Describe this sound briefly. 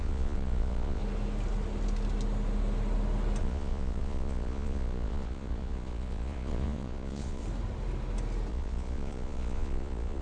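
Mitsubishi Fuso heavy truck's diesel engine droning steadily under way, its pitch shifting a few times as the engine speed changes, over a steady road-noise hiss.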